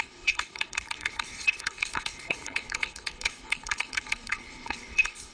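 Rapid, irregular clicking of an Etek 3 paintball marker's trigger and buttons, several clicks a second and uneven in strength, as the Ape Rampage board's menus are scrolled.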